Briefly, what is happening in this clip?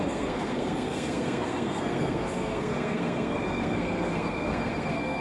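Moscow Metro train pulling into the station: a loud, steady rumble of wheels on rail.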